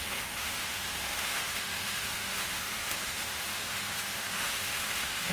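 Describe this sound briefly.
Chopped vegetables and chicken sizzling in a frying pan over full flame while being stirred with a spatula: a steady frying hiss, with a few short knocks of the spatula against the pan.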